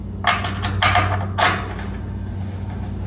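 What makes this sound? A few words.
bolt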